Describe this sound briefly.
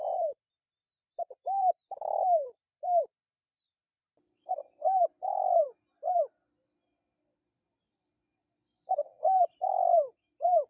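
Spotted dove cooing.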